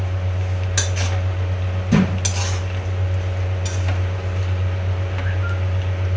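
Metal spatula scraping and knocking against an aluminium kadai as bow-tie pasta is tossed and stirred, several sharp scrapes spread through, over a steady low hum.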